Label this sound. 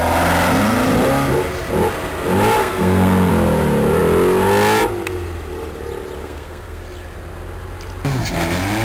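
race car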